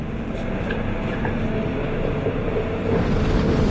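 Steady low machine-room rumble with a few faint light knocks, growing louder about three seconds in.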